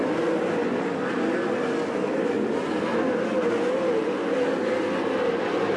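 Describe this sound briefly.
A pack of 410 sprint cars racing, their 410-cubic-inch V8 engines running together at racing speed, several pitches overlapping and rising and falling as the cars go through the turns.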